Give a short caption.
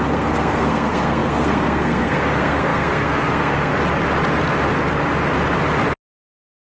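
Airliner cabin noise: a loud, steady rumble and rush of jet engines and airflow, with a low drone underneath.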